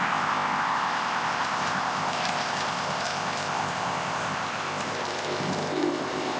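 Crane engines running steadily as two cranes hold a boat in their slings. A faint higher whine rises over the hum about five and a half seconds in.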